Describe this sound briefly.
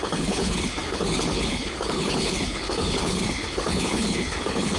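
Long container freight train passing at speed, its wagon wheels clattering over the rail joints in a steady, even rhythm over a low rumble.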